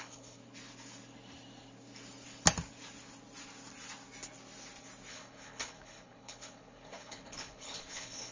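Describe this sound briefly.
Mechanical clicks and light ticking from a FED-4 rangefinder camera and its Industar-61 lens being handled, with a few sharp, louder clicks scattered through, over a steady low hum.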